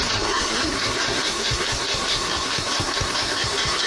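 High-shank computerized sewing machine stitching steadily, its needle going up and down at a rapid even rhythm while ruler-work quilting is sewn along a quilting ruler.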